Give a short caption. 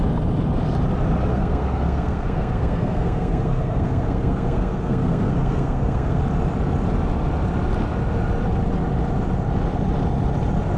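Motorcycle engine running under way, its pitch drifting gently up and down with the revs, over a steady rumble of wind and road noise.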